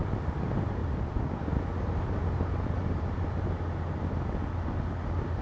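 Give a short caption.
Motorcycle running at a steady cruising speed: a constant low engine hum under wind and road noise on the on-board camera's microphone.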